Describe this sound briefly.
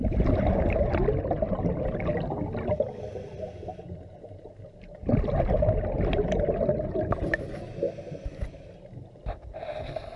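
Scuba diver breathing through a regulator underwater.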